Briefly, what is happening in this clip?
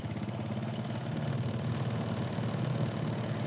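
Honda Supra 125 engine turned over with its spark plug out and held against the cylinder head for a spark test. A few clicks come first.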